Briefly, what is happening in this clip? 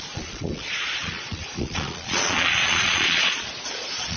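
Strippit LVD Siena 1212 CNC turret punch press working a metal sheet: an uneven rumble with knocks, and two bursts of hiss.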